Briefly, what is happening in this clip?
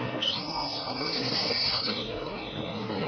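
An infant macaque crying.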